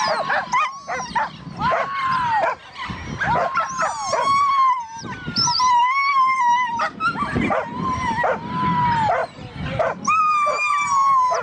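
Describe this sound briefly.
Greyhounds yelping and howling with excitement at the chase: a near-continuous string of short, high, arching cries, one after another.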